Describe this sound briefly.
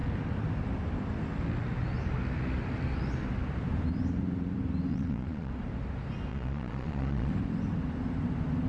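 Steady road-traffic rumble from passing cars and buses, swelling and easing. Faint, short high-pitched bird calls come through now and then.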